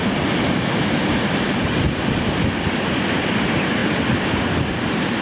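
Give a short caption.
Heavy storm waves breaking and churning against the rocks of a cove, with strong gale wind blowing across the microphone: a loud, continuous rush of surf and wind.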